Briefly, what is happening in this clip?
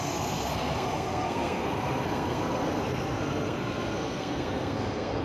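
Electric regional train pulling out, its traction motors whining in a tone that rises slowly as it gathers speed, over the steady rumble of a large station hall.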